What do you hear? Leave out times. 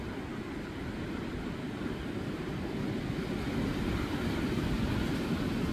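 Ocean surf breaking and washing up a sandy beach, with wind rumbling on the microphone.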